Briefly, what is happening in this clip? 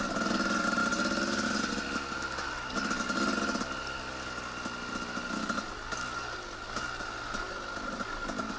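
Two-stroke dirt bike engine running on a trail ride, revving up and down again and again as the throttle opens and closes, with scattered short knocks.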